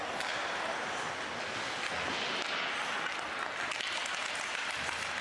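Crowd applauding in a hockey rink, a steady wash of clapping.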